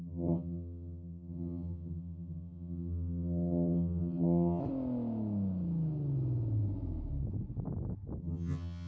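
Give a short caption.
Audi A3 3.2 V6 engine revved repeatedly through its exhaust while standing: a series of rev blips, each rising sharply and falling back, some held longer.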